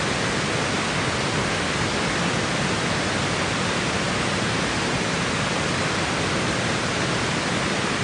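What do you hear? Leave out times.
Water pouring over a low weir and rushing through rocky rapids: a steady, unbroken rush.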